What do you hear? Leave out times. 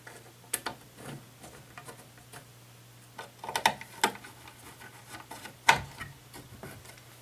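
Hands working on a vacuum-tube tuner's sheet-metal chassis on a wooden workbench: scattered clicks, knocks and rubbing.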